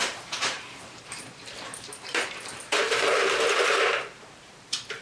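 Close-miked eating mouth sounds, small wet clicks and smacks, then about three seconds in a loud slurp through a drinking straw lasting about a second.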